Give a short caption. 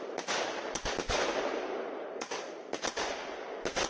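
A multi-shot fireworks battery firing continuously.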